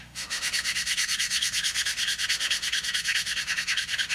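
Plastic model-kit part being hand-sanded with quick, even back-and-forth strokes of abrasive on styrene, starting about half a second in after a single click.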